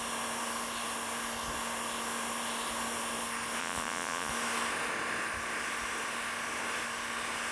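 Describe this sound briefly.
Cordless battery heat gun running steadily, its fan blowing hot air onto a chainsaw crankcase to loosen the crank bearing.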